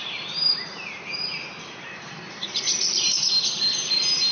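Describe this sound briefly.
Several songbirds singing over one another in a forest: a dense, overlapping chorus of whistles, trills and chirps.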